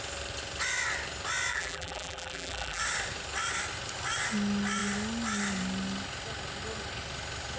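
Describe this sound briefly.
A bird cawing over and over.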